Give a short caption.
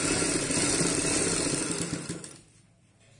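Sewing machine stitching a seam through fabric and piping cord.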